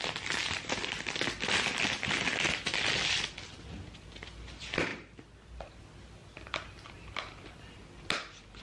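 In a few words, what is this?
plastic packaging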